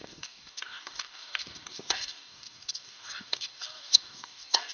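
Tennis rally on a hard court: sharp pops of racket strings hitting the ball and the ball bouncing, every second or two, the loudest about three and a half seconds in.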